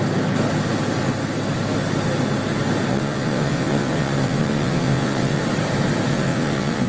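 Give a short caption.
Zenair 601 light aircraft heard from inside its cockpit in flight: the engine and propeller running steadily, with airflow noise, at an unchanging level.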